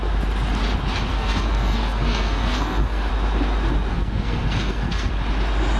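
Steady engine and rail noise of a Class 156 diesel multiple unit approaching through the station, a continuous even sound without breaks.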